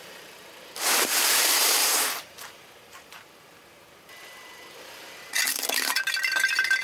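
A bag of cornflakes crunching under a car tyre for about a second and a half. Near the end, a small yellow plastic object cracks and breaks under the tyre in a quick run of sharp crackles with a brief ringing clink.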